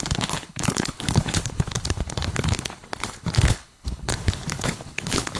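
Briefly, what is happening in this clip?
A Doritos chip bag of metallised plastic film being crinkled and scrunched in the hands close to a microphone. It makes dense, irregular crackling in bursts.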